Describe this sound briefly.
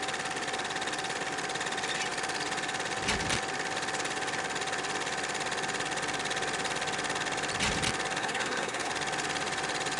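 Film projector running with a steady mechanical whirr and a constant hum.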